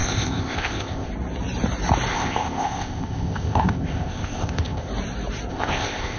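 Glossy nylon shell of a Moncler down jacket rustling and rubbing as it is handled, with a few sharp clicks, the loudest about one and a half seconds in.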